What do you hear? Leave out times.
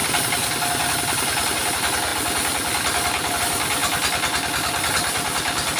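Single-cylinder stationary diesel engine running steadily, driving a sawmill's circular saw as waru logs are fed through and cut.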